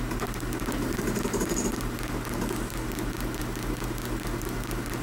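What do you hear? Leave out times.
Homemade rotary switch spinning.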